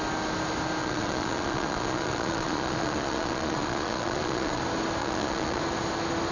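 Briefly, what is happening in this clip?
Electric brushless motor and 9x6 propeller of a Bixler 2 RC plane running at steady cruise power in flight, heard from a camera on the airframe.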